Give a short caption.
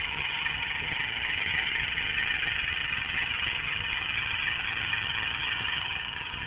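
Model diesel locomotive running along layout track, its small electric motor whirring steadily.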